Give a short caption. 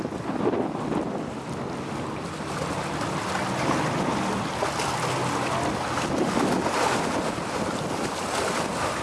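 Wind buffeting the microphone over choppy water, a steady rushing noise that swells and eases in gusts.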